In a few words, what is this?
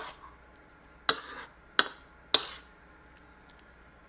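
spoon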